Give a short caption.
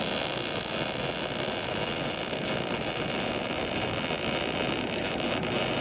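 MIG welding arc crackling and hissing.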